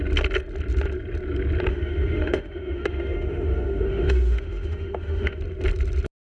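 Wind buffeting the microphone of an action camera on a moving bicycle, a steady low rush with irregular clicks and rattles from the bike rolling over paving. It cuts off suddenly near the end.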